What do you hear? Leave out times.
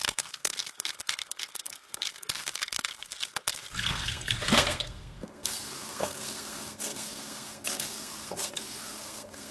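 Dishes being washed by hand in a stainless-steel sink: water sloshing and splashing, with dishes, glasses and cutlery clinking in many small clicks.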